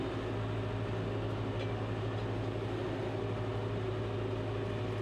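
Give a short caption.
John Deere 5085M tractor's diesel engine running at a steady speed, an unbroken deep drone, while the tractor backs up.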